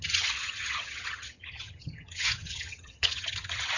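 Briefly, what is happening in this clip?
Sea water sloshing and splashing against a concrete seawall in four or five short bursts with brief gaps between them.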